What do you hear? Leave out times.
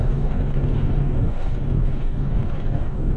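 Heavy rigid truck's diesel engine and road noise, heard from inside the cab while driving. There is a steady low rumble, and the engine note shifts a few times as the truck changes speed.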